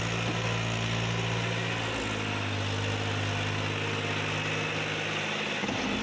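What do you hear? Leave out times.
Eicher 333 three-cylinder diesel tractor engine running steadily under heavy load, hauling a fully loaded trailer up a dirt slope.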